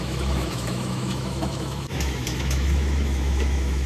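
Heavy goods truck's diesel engine running at low revs: a steady low drone that breaks off for an instant about two seconds in and carries on.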